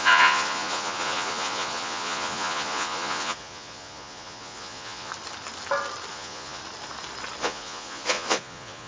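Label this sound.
boiling pot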